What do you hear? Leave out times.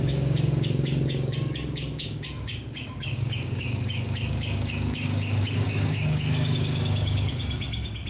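Fischer's lovebird singing its long 'ngekek' chatter: a shrill, very rapid string of repeated notes running on with only one short break. Underneath is a low engine-like rumble.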